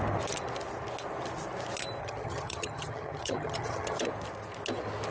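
Ratchet with a 12 mm socket on an extension being worked on the timing chain tensioner's spring screw, giving a scattered series of separate sharp clicks as the screw is loosened.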